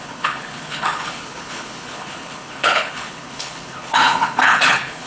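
Dishes clattering in a kitchen cupboard as a plastic bowl is pulled out from among them: a few light knocks, then a louder run of clattering knocks near the end.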